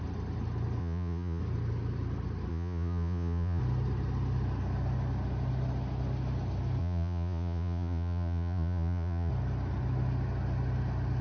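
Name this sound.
train engine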